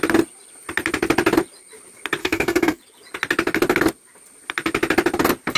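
Small wood-carving chisel being tapped rapidly into teak, cutting fine notches: five bursts of quick clicking taps, each under a second, about a second apart, with a brief extra burst near the end.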